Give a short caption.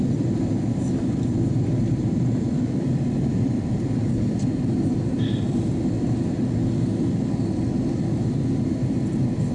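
Steady cabin noise of an Airbus A330-200 airliner in descent for landing: an even low rumble of jet engines and rushing airflow, heard from inside the cabin.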